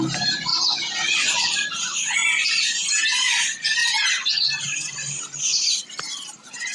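Small birds chirping repeatedly, with short high calls coming one after another.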